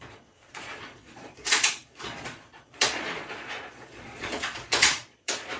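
Stiff plastic egg tray being forced open by hand, crackling and snapping in several sharp bursts; the tray is too hard to open easily.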